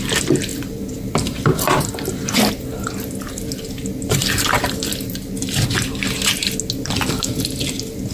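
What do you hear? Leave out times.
A spatula stirring chunks of potato, carrot and celery into thick beef stew in a pan: irregular wet squelches and clicks of the utensil against the pan, over a faint steady low hum.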